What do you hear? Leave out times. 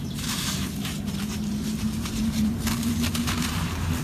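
Dry red dirt crumbling and pouring through bare hands.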